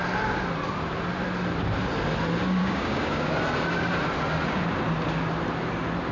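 Steady road traffic noise, with a low hum that breaks off now and then.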